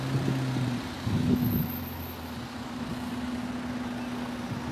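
Cars and a small van driving slowly past at close range in a queue around a roundabout, their engines giving a steady low hum over tyre and road noise.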